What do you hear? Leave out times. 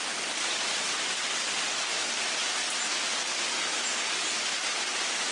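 Steady rain falling on leaves, an even hiss with a few faint ticks of drops.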